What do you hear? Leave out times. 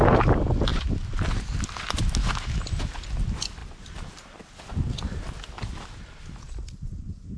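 Footsteps on a rough dirt path with dogs moving about, under a heavy low rumble on the microphone that surges and drops.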